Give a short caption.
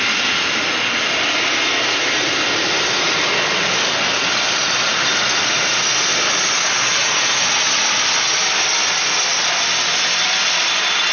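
Helibras AS350 B3 Esquilo helicopter's Turbomeca Arriel 2 turboshaft engine running on the ground.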